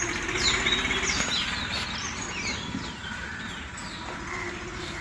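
Several birds chirping and calling, a busy run of short notes that swoop up and down in pitch.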